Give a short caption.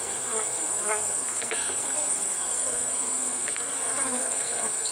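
Loud, steady cicada chorus, with a giraffe feeding close by on acacia: scattered short clicks and snaps from browsing.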